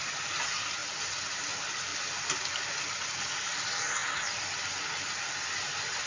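Leafy-greens, carrot and tomato curry sizzling in a non-stick kadai: a faint, steady hiss as it cooks.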